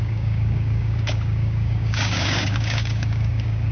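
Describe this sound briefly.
Tractor engine running steadily while the backhoe bucket presses down on a plastic bag of cans, crushing them with several bursts of crunching and crackling.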